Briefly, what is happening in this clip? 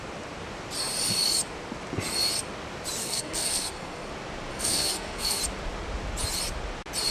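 Aerosol spray paint can spraying in many short bursts against a freight car's side.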